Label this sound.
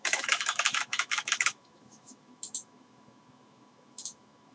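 computer keyboard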